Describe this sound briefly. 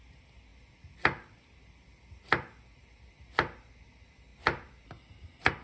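Diced radish dropped into a pot of water with a short splash.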